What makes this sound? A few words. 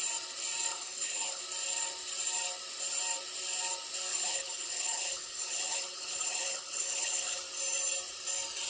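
angle grinder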